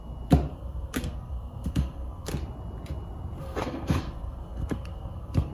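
A deck of round tarot cards being shuffled by hand: irregular short clicks and taps of the card stacks, roughly two a second.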